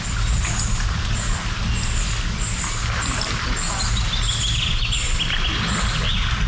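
Riverbank ambience: a short high chirp repeating about three times a second, with a bird warbling faintly through the middle, over a steady low rumble.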